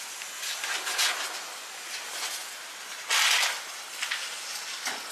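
Household handling noises as a steel plate is moved about a hanging bamboo basket: a few soft knocks and rustles, with one louder scraping rustle a little past halfway.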